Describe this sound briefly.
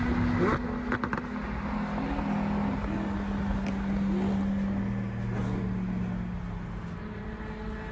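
Loud Lamborghini supercar engines at highway speed, heard from inside an accompanying car. They accelerate.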